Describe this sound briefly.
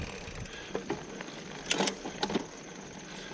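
Bicycle being ridden over rough ground.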